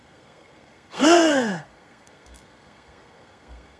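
A man's short voiced sigh about a second in, its pitch rising briefly and then falling away.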